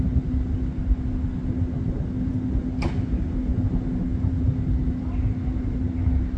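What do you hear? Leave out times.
Steady machine hum of a locomotive, one even tone over a low rumble.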